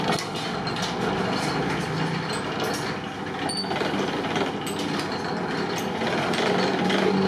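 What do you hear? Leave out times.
Sheet-metal workshop noise: galvanised iron sheet being worked through a rotary flanging machine.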